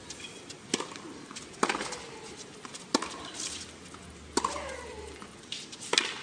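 Tennis balls struck back and forth in a rally on a hard court: five crisp racket hits, roughly a second to a second and a half apart.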